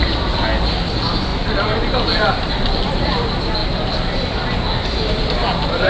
Taitung Station, Taiwan - In the station lobby
In the station lobby
Taitung City, Taitung County, Taiwan, 6 October 2014